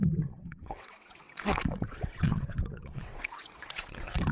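Sea waves sloshing and splashing right at a phone held at the water's surface in a waterproof pouch, in uneven surges with a low rumble, loudest a little under two seconds in and again near the end.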